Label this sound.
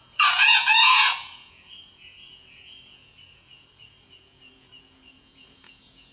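junglefowl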